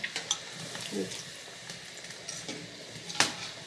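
Breaded pumpkin croquettes deep-frying in hot oil: a steady sizzle. A few light clicks come from the wire skimmer against the pot, the sharpest about three and a half seconds in.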